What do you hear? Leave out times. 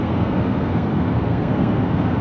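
Steady low rumble of a car cruising at highway speed, heard inside the cabin: tyre and road noise with the engine under it, even throughout.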